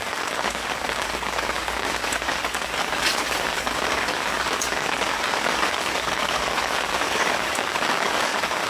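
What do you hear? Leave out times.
Steady rain falling on the tent canopy overhead, with a few sharper single drops.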